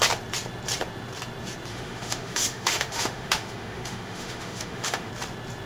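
An animal spirit oracle card deck shuffled by hand: irregular quick flicks and slaps of card against card, in short runs.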